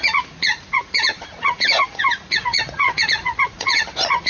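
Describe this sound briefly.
Waterhens calling.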